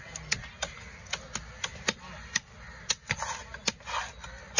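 A large fish-cutting knife chopping diamond trevally pieces on a wooden log block. The sharp knocks come about twice a second with slightly uneven spacing.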